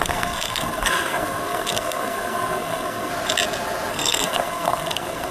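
Boat's Yamaha outboard engine running steadily under way, with scattered clicks and short rattles from the boat's gear.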